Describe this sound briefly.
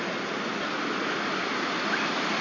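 Steady, even rushing background noise with no distinct events, the kind of outdoor ambience heard in a park.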